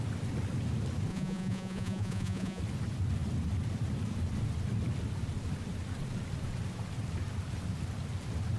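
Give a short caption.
Heavy rain falling steadily, with low rolling thunder that swells and fades several times.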